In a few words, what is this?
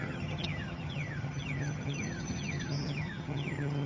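bird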